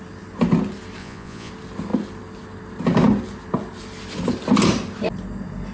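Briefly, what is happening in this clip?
Basket drawer of a 4.2-litre air fryer being handled and pushed home: a series of knocks and clunks of metal and plastic.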